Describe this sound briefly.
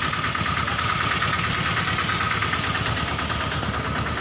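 An engine running steadily at idle, with a low pulsing rumble.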